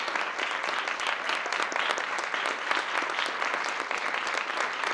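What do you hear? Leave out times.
Audience applauding steadily, a dense patter of many hands clapping.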